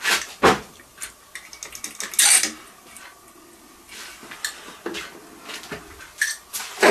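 Metal clinks and knocks from hands handling an aluminium DRO scale channel and small metal parts in a machine vice. There are several separate sharp clinks, the loudest about two seconds in and again near the end.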